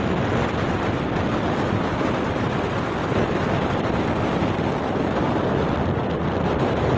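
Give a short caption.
Loud, steady wind noise on a phone microphone carried on a moving vehicle.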